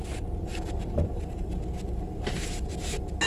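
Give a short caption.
Low kitchen room hum with a few faint clicks.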